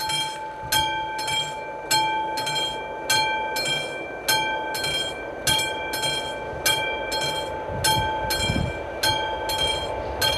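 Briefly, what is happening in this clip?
Mechanical bells of an AŽD 71 level crossing ringing in a steady, rapid run of strikes, each strike ringing on, warning that a train is coming.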